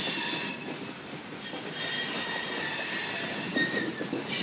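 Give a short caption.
A loaded coal train's hopper cars rolling past at close range. Their steel wheels squeal high-pitched again and again over a steady rumble and clatter of wheels on the rails.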